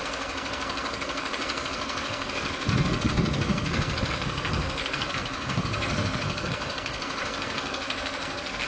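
Air compressor for the paint spray gun running steadily, with a fast, even mechanical pulse; it grows louder and lower for a few seconds from about three seconds in.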